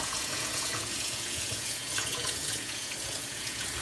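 Kitchen tap running in a steady stream into a stainless steel sink, splashing over pieces of salt cod being rinsed by hand to wash out the salt.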